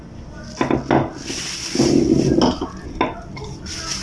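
Rolling pin working biscuit dough on a plastic bag sheet: the plastic rustles and crinkles, with several sharp knocks of the pin, the loudest about a second in.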